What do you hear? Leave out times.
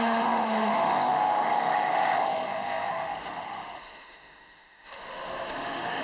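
High-performance car engines accelerating hard past a track straight, one after another, each rising in pitch and dropping back at every gear change.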